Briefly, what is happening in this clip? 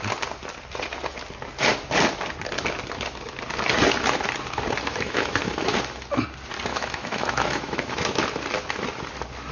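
A white shipping mailer being torn open by hand and its packaging handled, crinkling and rustling in irregular bursts.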